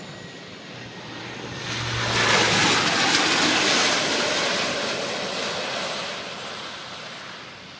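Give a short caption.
Airplane flying low overhead: its engine noise builds steadily.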